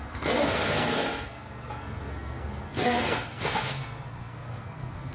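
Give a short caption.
Rubber fuel hose being worked and pushed onto a new petrol solenoid valve by hand: three short rustling, scraping bursts over a steady low hum.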